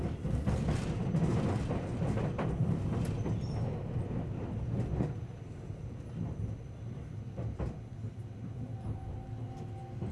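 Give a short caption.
Inside a moving electric commuter train.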